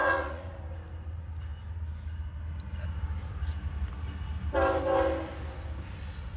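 Diesel freight locomotive's air horn sounding two short blasts about five seconds apart, over the steady low rumble of the approaching train.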